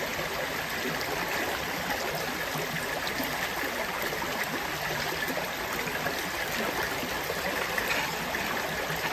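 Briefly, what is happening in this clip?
Shallow creek water running steadily over rocks, with a few short clicks.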